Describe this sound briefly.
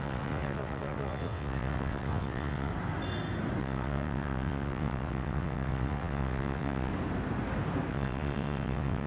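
Steady street traffic noise with indistinct voices, and occasional car horn toots.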